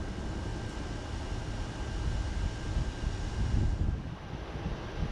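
Long low rumble of distant thunder from an approaching storm, swelling about two and a half to three and a half seconds in, over the steady hum of a window air conditioner.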